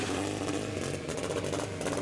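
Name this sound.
car engine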